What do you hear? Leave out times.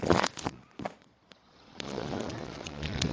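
Wind buffeting the microphone over water slapping and splashing against a kayak at sea, with a few sharp knocks.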